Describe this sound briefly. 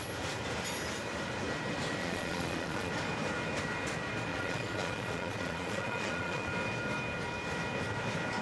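Union Pacific double-stack container freight train rolling past, its wheels clattering over the rails in a steady rumble. Several steady high-pitched tones run over the noise throughout.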